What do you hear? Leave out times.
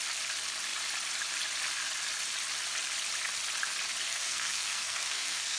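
Flour-coated bone-in chicken drumsticks and wings deep-frying in vegetable oil in a deep cast iron skillet. The oil gives a steady sizzle, with a faint crackle now and then.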